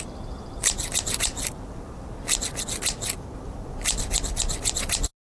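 Scissors snipping in four quick runs of several cuts each, with short pauses between the runs; the sound cuts off suddenly about five seconds in.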